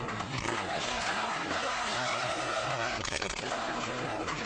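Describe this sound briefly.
A car crashing, heard from inside it.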